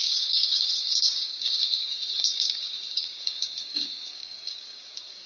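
Onion pieces sizzling in hot oil in a steel kadai, a steady hiss with scattered small pops. Loudest at first, then dying down gradually.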